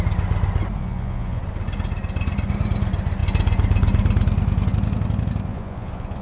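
Indian Chief Vintage's Thunder Stroke 111 air-cooled V-twin running, then pulling away; it grows louder as the bike passes close about three and a half seconds in and fades as it rides off.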